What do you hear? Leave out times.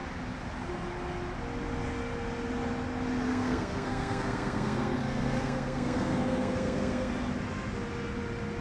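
Steady outdoor noise of passing road traffic and wind, with a few faint held tones that step from pitch to pitch like a slow tune.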